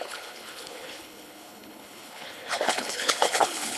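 A hooked trout thrashing at the water's surface close to the bank. After a quieter stretch, a quick run of splashes begins near the end.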